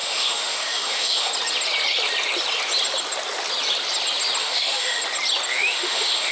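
Birdsong ambience: many birds chirping and calling in short whistled notes over a steady background hiss, with a high, rapid run of short notes recurring about once a second.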